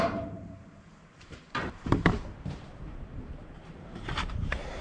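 A metal clank with a brief ring, then knocks and clicks as the dump bed of a John Deere AMT 600 utility vehicle is tipped up and propped open on a metal rod. Two knocks come about two seconds in and a run of clicks and knocks near the end.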